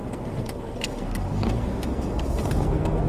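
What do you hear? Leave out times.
Car driving, heard from inside the cabin.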